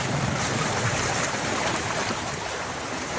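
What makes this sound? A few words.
sea waves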